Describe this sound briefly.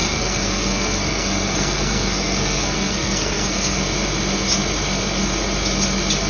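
Steady hum of a room air conditioner.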